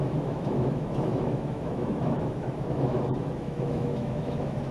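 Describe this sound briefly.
Cabin running noise of a JR Central 383 series electric train travelling at speed.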